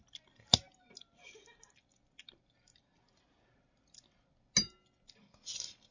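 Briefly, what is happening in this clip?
Close-miked mouth sounds of a person eating Indomie instant noodles: wet chewing and slurping of noodle strands.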